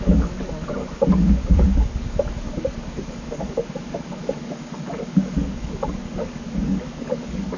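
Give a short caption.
Muffled rumbling and sloshing of water moving around a GoPro in its underwater housing.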